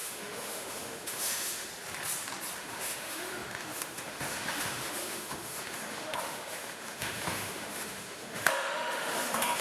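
Steel swords and bucklers clashing in a sword-and-buckler bout: scattered clicks and knocks of blade on blade and blade on buckler, with one sharp loud clash near the end.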